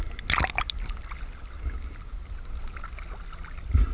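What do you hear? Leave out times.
Sea water heard through an underwater camera while snorkeling.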